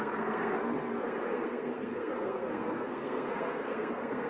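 Several IndyCar race cars, each with a 2.2-litre twin-turbocharged V6, running at speed around the oval, their engines overlapping in a loud, steady drone.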